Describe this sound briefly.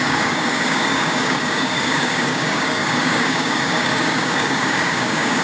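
Twin Eurojet EJ200 turbofans of a two-seat Eurofighter Typhoon running at low power as the jet rolls along the ground after landing, heard from inside the closed cockpit.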